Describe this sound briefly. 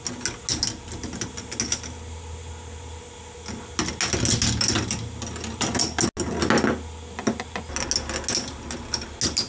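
K'nex ball machine running: plastic balls clatter and tick irregularly along the plastic tracks and through the lifts and gears, in busy flurries of clicks. Under the clicks is a faint steady hum from the motorised lifts.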